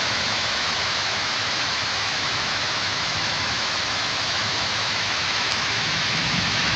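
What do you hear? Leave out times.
Rain falling steadily: an even, unbroken hiss.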